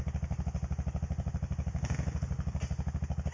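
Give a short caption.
Honda TRX700XX quad's single-cylinder engine running on a gravel trail, revving up and easing off under throttle.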